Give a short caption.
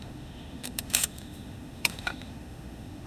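Sharp metallic clicks, about eight at irregular intervals, from the breech of a homemade caseless .22 rifle being worked while it is loaded with its ball and powder charge.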